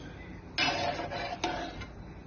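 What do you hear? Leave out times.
Metal serving spoon and tongs clinking against a cooking pan and a glass baking dish while coconut-milk stew is spooned out. There are several sharp clinks with a short ring.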